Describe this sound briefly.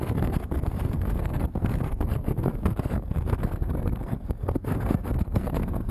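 Steady wind rush on the microphone over the running of a 2007 Honda VTX 1300C's V-twin engine at cruising speed.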